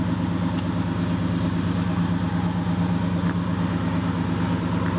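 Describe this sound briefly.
1970 Dodge D100's 318 cubic-inch V8 idling steadily.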